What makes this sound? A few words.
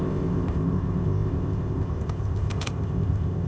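car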